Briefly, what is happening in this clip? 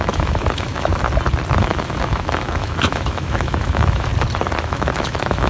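Steady rain falling on a flooded, muddy rice field, a dense patter of small drops with an occasional sharper tick.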